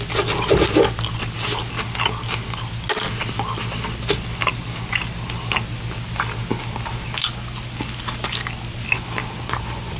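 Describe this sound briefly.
Close-miked chewing and mouth sounds, with scattered soft clicks and crackles as fingers tear apart a soft rolled wrap.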